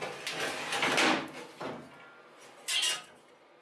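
Old steel car leaf spring being laid down and slid across a wooden workbench, metal clattering and scraping on wood in loud bursts over the first second and a half, with a shorter scrape near three seconds.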